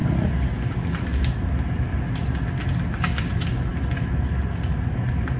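Foil packet of CV joint grease crinkling and crackling as it is squeezed into a CV axle joint: scattered small clicks over a steady low hum.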